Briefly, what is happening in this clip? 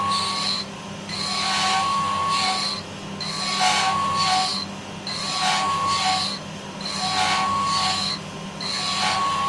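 Abrasive grinding wheel on a vertical surface grinder grinding the face of a steel meat grinder plate to sharpen it, over the steady hum of the machine's motor.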